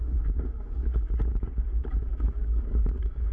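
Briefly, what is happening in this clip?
Mountain bike being ridden over a leaf-covered dirt trail: the bike and tyres rattle and clatter over the ground, with many small knocks. Wind on the microphone makes a loud, steady rumble underneath.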